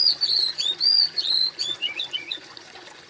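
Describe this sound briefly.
Water trickling steadily in a stream. Over it, a songbird sings three quick chirping phrases, louder than the water.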